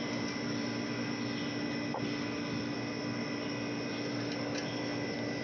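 Steady mechanical hum with a faint high whine, with a light metal click about two seconds in and a softer one near five seconds as the handlebar clamp hardware is worked by hand.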